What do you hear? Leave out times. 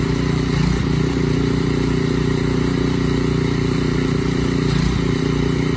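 A small engine running steadily at one constant pitch.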